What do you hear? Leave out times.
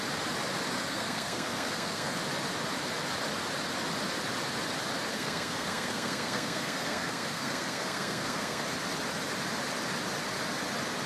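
Barron Falls in full flood: a huge volume of muddy floodwater plunging over the falls, making a loud, steady rushing.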